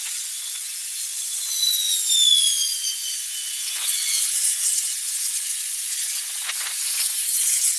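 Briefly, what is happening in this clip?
Fast-forwarded outdoor ambience with the low end gone.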